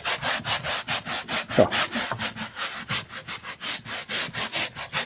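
Stiff scrubbing brush scouring a soapy woven rag rug in quick back-and-forth strokes, a rhythmic scratchy rasp of about four to five strokes a second. A short rising squeak comes just before two seconds in.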